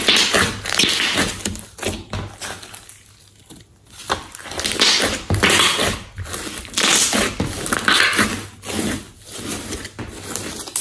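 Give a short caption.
Thick glossy slime with clay and glitter mixed in, squeezed, poked and stretched by hand: bursts of sticky clicks and pops as trapped air is pressed out, with short quiet pauses between handlings.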